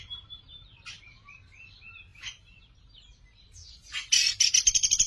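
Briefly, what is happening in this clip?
Sunda pygmy woodpecker (pelatuk beras) calling.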